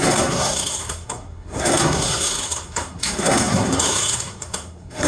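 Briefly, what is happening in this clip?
Small petrol engine of an old Atco cylinder lawnmower being pull-started on choke.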